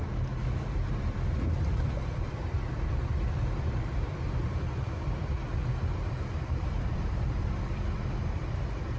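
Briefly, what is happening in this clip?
A car driving, heard from inside the cabin: a steady low rumble of engine and road noise.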